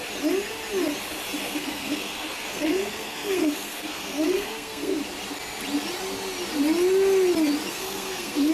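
Creality CR-10 3D printer's stepper motors whining as the print head traces circles, the pitch rising and falling in repeated arcs about once a second, over a steady background hiss.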